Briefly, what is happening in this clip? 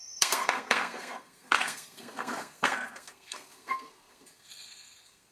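Hammer tapping on a steel socket to drive the vent fan down a blower motor's shaft.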